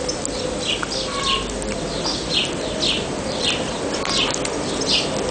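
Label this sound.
bird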